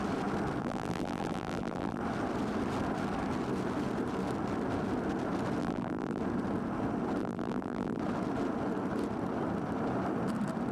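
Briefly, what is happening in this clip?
Steady rush of wind and road noise from riding a bicycle, buffeting the microphone of a Cycliq Fly 12 handlebar camera. It holds at an even level throughout.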